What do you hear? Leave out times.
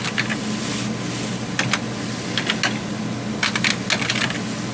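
Computer keyboard keys being typed, short sharp clicks in small runs of a few keystrokes with pauses between them.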